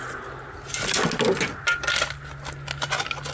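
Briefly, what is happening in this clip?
Hand tools working stony ground: a rake and a shovel scraping and clinking against rocks and gravel.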